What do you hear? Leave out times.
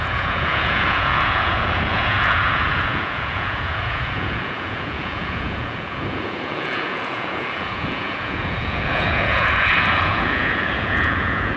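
Ryanair Boeing 737-800's twin CFM56-7B turbofans at takeoff thrust during the takeoff roll: a steady, loud rumble and roar.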